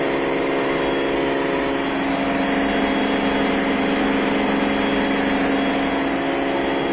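LG F4DV509S0E washer-dryer spinning its empty drum at full spin speed, around 1400 rpm: a steady machine hum made of several steady tones over a whooshing noise.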